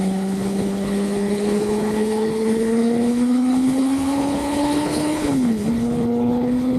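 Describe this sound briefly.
Suzuki GSX-R sportbike's inline-four engine running under way.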